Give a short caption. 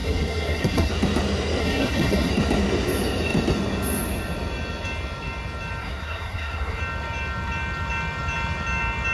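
Amtrak GE P42DC diesel locomotive sounding its Nathan K5LA multi-chime horn for a grade crossing in the long-long-short-long pattern over the steady ringing of the crossing bell. The deep diesel engine rumble fades after the horn stops as the locomotives pass, leaving the quieter running of the passenger cars going away.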